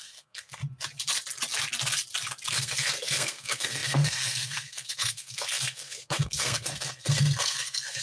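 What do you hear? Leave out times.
Foil trading-card pack wrappers crinkling and being torn open by hand, in repeated spells with short pauses, with low knocks of handling on the table.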